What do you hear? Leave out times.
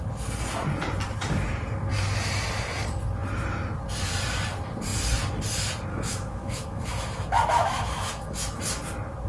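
Caliart marker tip scratching over paper in many quick back-and-forth strokes as an area is coloured in.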